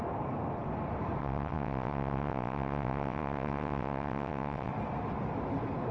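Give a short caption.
A rubber-tyred Montréal Metro Azur train and a track maintenance vehicle running into the station, a steady loud rumble.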